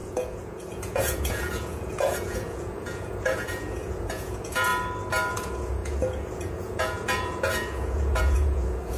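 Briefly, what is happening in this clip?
Stainless-steel cup knocking and scraping against a stainless-steel mesh strainer while soaked rice is pressed to drain it: irregular metallic clinks and taps, a few of them ringing briefly.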